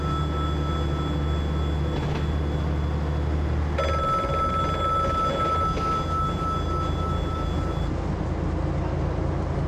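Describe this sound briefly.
City bus running, its low engine rumble heard from inside the cabin.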